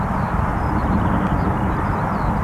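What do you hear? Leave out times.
Steady outdoor background noise: an even low rumble with faint, scattered high chirps.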